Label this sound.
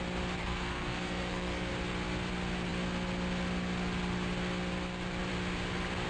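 tape hiss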